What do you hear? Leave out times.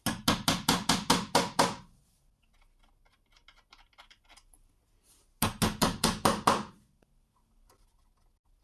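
Steel bolts, nuts and a wrench clicking and clinking against each other and a plywood board.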